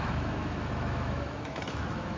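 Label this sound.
locomotive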